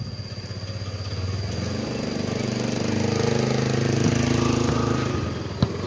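A motor scooter's engine grows louder as it rides up and passes close by, then fades. Near the end there are two sharp thuds, a football being kicked.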